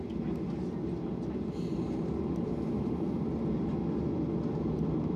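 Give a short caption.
Cabin noise inside a Ryanair Boeing 737 taxiing.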